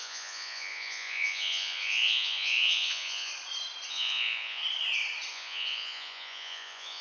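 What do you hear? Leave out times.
Many small birds chirping and calling over one another, a dense, continuous chorus of short high chirps that swells and fades a little.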